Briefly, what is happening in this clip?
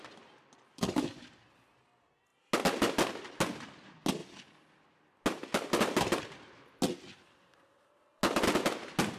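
Aerial fireworks display.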